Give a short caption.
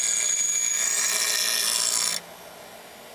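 Steel lawn mower blade pressed against a running 6-inch bench grinder wheel, grinding the nicks out of its cutting edge: a loud harsh hiss with a high steady whine.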